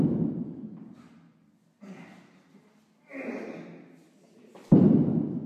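A heavy atlas stone dropped onto the gym's floor pad twice, about five seconds apart. Each drop is a loud thud that dies away over about a second.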